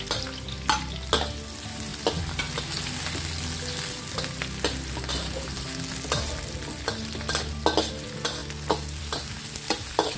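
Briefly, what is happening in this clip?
Onion, garlic and ginger sizzling in hot cooking oil in a metal wok, stirred with a metal spatula that scrapes and clicks against the pan many times.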